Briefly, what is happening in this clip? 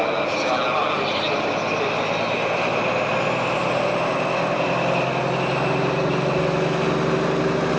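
Deutsche Bundesbahn diesel locomotive engine running under load as it hauls a train of coaches through the station.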